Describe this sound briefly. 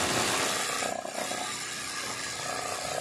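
Sewing machine running fast, stitching free-motion embroidery through fabric held in a hoop, its whine rising and falling with the speed.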